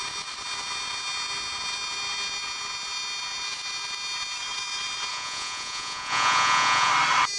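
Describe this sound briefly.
AC TIG arc on aluminium buzzing steadily during welding.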